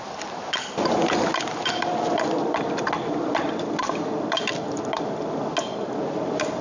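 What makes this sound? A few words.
hand saw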